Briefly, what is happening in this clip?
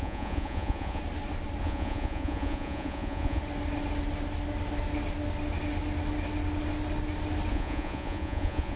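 Old FVV tram running, heard from inside the car.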